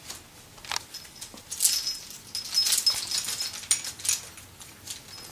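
African grey parrot playing in the hanging toys of a play gym: irregular clicks, rattles and jangling of plastic links and toy parts, busiest in the middle seconds, with a few short high tones among them.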